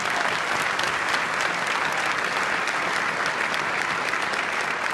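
Large audience clapping steadily, a dense patter of many hands.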